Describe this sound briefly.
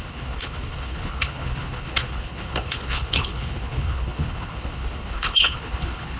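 Keypad beeps of a Sony CMD-Z5 mobile phone as its keys are pressed to scroll the menu.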